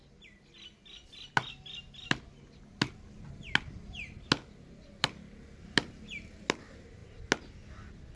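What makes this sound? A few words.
stick pounding soil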